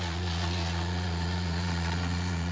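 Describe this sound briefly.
Bobcat MT100 stand-on mini track loader's diesel engine running steadily under load while it works a shed demolition pile, with a few sharp knocks of lumber and debris being shifted.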